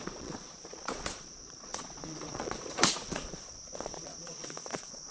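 Insects trilling steadily on one high note, with scattered dry crackles and snaps of footsteps in leaf litter; the loudest snap comes about three seconds in.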